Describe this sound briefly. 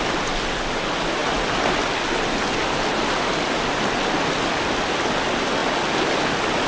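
Steady rushing of flowing water in a stream current.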